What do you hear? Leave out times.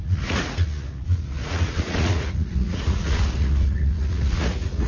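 Nylon tent fabric rustling and swishing in several sweeps as it is spread out and lifted, over a low wind rumble on the microphone.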